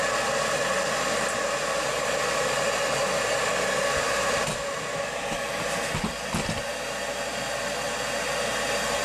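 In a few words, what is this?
furnace inducer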